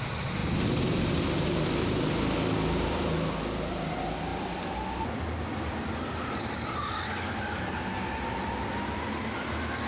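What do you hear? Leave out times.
Go-kart engines running on a track, their pitch rising and falling as the karts speed up and brake.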